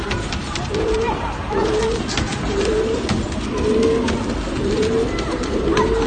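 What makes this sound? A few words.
pigeon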